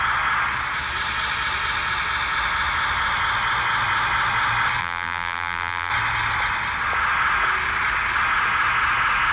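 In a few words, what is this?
truck engine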